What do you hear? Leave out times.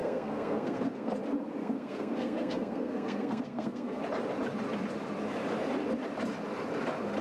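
Narrow-gauge passenger train rolling along, heard from a carriage window: a steady rumble of wheels on rail with clickety-clack over the rail joints.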